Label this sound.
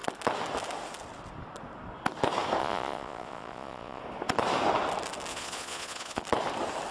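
fireworks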